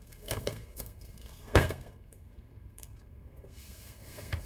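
Light handling noise on a workbench: a few short clicks and knocks as a circuit board and small parts are moved about, the sharpest one a little under two seconds in, over a low steady hum.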